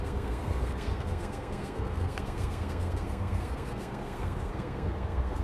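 Pens scratching on paper held on wooden boards as two people write, with a couple of faint clicks and a low steady hum underneath.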